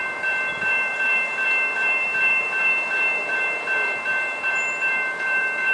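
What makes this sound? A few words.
crossing bell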